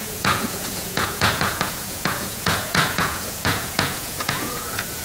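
Chalk tapping and clicking on a chalkboard as words are written: about a dozen faint, short, irregular clicks.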